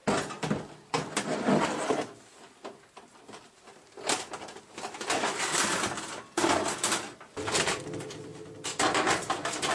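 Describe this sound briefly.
Thin sheet-metal panels of a Coleman folding camp oven being unfolded and fitted together: irregular clanks, rattles and scrapes of metal on metal.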